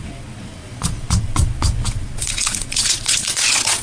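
A foil trading-card pack wrapper being torn open and crinkled, a dense crackle that starts about two and a half seconds in and is loudest near the end, after a few soft knocks.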